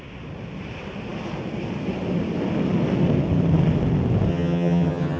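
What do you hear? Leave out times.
Rockwell B-1B Lancer's four General Electric F101 turbofans at full afterburner on takeoff.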